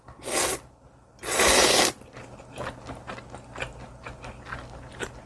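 Slurping up spicy chewy noodles: a short slurp, then a longer, louder one about one and a half seconds in, followed by close-miked chewing full of small wet clicks.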